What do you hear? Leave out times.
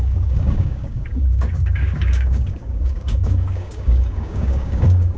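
Wind rumbling and buffeting on the microphone aboard a fishing boat at sea, with water splashing and slapping against the hull every so often.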